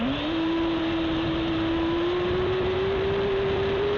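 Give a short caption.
Onboard sound of a radio-controlled L-59 model jet's power unit.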